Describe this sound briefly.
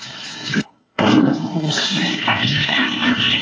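Tap water running and splashing into an aluminium pot and a stainless-steel sink as the pot is rinsed by hand.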